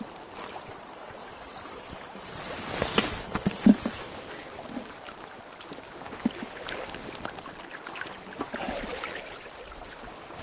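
Shallow river running over stones, with a few short knocks and splashes close by, the loudest about three and a half seconds in.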